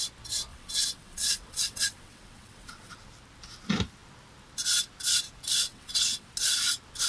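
A stiff bristle brush scraping thick antique gesso paste onto a glass vase in short, faint scratchy strokes, about two a second, with a pause in the middle. A soft knock falls about halfway, as the brush is dipped into the gesso jar.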